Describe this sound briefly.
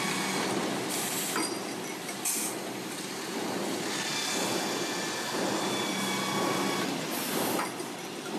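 Machine tool cutting stainless steel under flood coolant: steady machine noise with a high whine while the cutter is in the metal.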